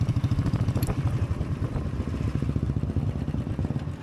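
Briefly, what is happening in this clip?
Royal Enfield Bullet's single-cylinder engine running with a rapid, even thump.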